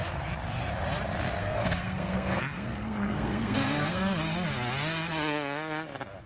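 Dirt bike engine revving on track, its pitch rising and falling with the throttle. Around two-thirds of the way in the pitch wavers quickly up and down, then the sound drops away near the end.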